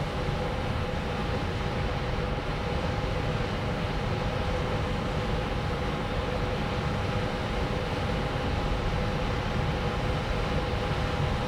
Binckhorst Haven, Den Haag - Vent by bridge
Loud airco vent, moving mic. traffic on bridge, quiet harbour ambience. Soundfield Mic (ORTF decode from Bformat) Binckhorst Mapping Project